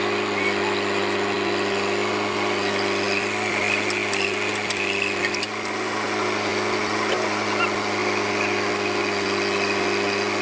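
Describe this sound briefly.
JCB 3DX backhoe loader's diesel engine running with a steady drone while the backhoe arm digs and loads mud.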